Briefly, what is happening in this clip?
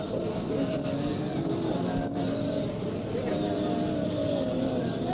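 Several voices at once, held and drawn out, wavering in pitch, over a steady background noise.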